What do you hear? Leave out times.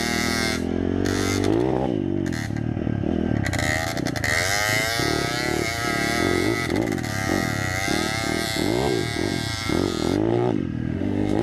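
Dirt bike engine, close to the microphone, revving up and easing off again and again as it rides a rough off-road track.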